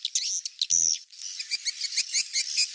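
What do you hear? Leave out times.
A flock of swiftlets calling: dense, high-pitched twittering chirps.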